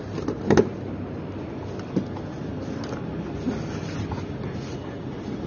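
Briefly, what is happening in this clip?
Bubble wrap rustling and a cardboard box being handled as glass vacuum tubes for a solar water heater are unpacked, with a few sharp clicks and knocks.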